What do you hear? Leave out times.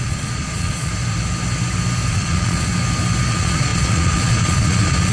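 Steady machine-shop background hum and hiss, slowly growing louder. The thread gauge turning in the hole makes no sound that stands out.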